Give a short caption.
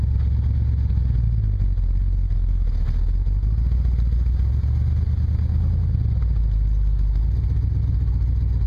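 Dodge Power Wagon's engine running at low speed as the truck crawls through mud, its pitch rising and falling with the throttle.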